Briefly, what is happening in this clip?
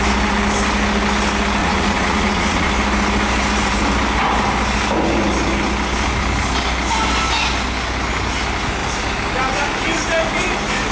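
Mercedes-Benz diesel engine of a 2007 Freightliner M2 roll-off garbage truck running steadily while the truck's Galbreath hoist is raised hydraulically.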